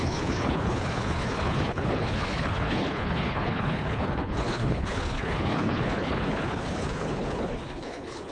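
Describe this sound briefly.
Onboard sound of a Traxxas E-Revo 2 electric RC monster truck driving fast over cobblestones: a loud, rough rumble with the motor's whine rising and falling as it speeds up and slows.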